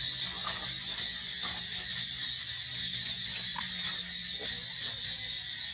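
Steady high-pitched insect buzz in outdoor ambience, broken by a few brief chirps or clicks, the sharpest about three and a half seconds in.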